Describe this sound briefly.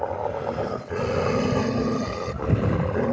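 Maremma sheepdogs growling at each other through a wire fence.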